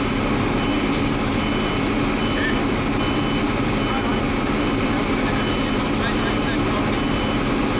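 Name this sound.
truck engine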